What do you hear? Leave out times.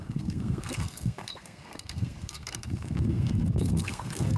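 Wind buffeting the microphone in gusts over a sit-on-top plastic kayak on choppy water. Water slaps and laps against the hull, with scattered knocks and clicks throughout.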